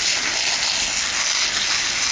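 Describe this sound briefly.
Jet of water from a garden hose nozzle striking a black pine's root ball and the wet soil around it, a steady hiss and splatter that wavers in loudness as the aim moves: the soil is being washed out of the tree's roots.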